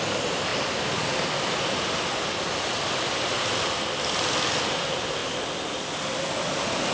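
Go-kart engines running on an indoor track, heard as a steady, echoing din through the hall, swelling slightly about halfway through.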